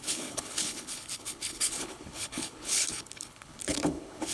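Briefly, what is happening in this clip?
Baseball cards and their cardboard box being handled: cards sliding and scraping against each other and the box.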